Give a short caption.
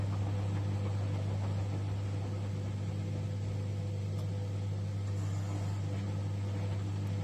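1994 Bompani BO27027 front-loading washer dryer running mid-wash, its drum turning wet laundry, with a steady low mechanical hum.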